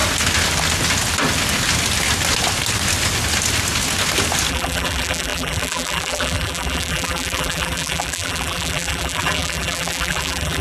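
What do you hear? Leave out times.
Brush pile fire crackling, with irregular sharp pops over a steady hiss of falling rain.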